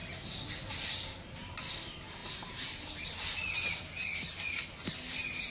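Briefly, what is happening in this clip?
Small birds chirping, many short high chirps repeating without a break.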